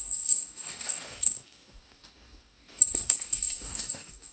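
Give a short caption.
A kitten playing with a toy on a bed.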